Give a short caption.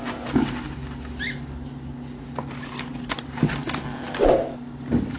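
Parrot chicks shuffling and scratching on newspaper: scattered small clicks, taps and rustles.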